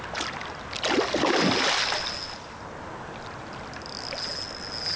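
A big hooked catfish thrashing at the water's surface: one loud splash about a second in, lasting a second or so, then quieter lapping water.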